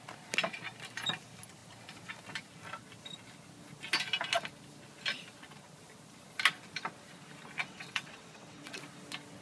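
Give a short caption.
Scattered faint clicks and knocks of hands and feet gripping and shifting on a metal pole while a boy climbs it.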